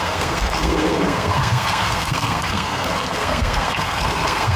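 Steady wash of sea water around a floating bamboo fishing platform, with a short click about four seconds in and a louder sharp click near the end.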